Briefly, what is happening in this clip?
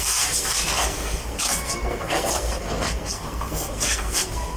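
Pasted wallpaper strip rustling and swishing against the wall as it is hung and pressed down by hand, in short scattered swishes.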